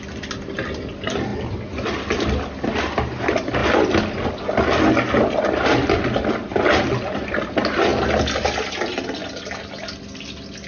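Plunger worked up and down in a blocked toilet bowl, water sloshing and splashing with each irregular stroke, easing off about ten seconds in.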